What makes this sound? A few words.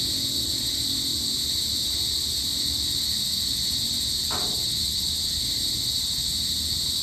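insects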